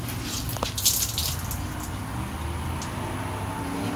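Water dripping and splashing softly onto a shower pan from a freshly bathed, wet dog, over a steady low hum.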